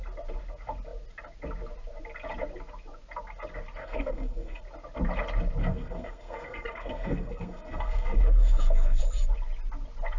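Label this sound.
outboard motor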